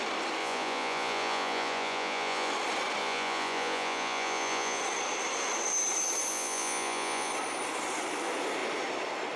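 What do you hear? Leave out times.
A train of wagons running past at close range, a loud steady rumble and rattle of wheels on the rails.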